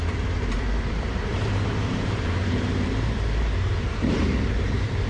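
Adventure motorcycle running steadily under way on a gravel road, its engine and wind noise making a constant low rumble, with one short change in the sound about four seconds in.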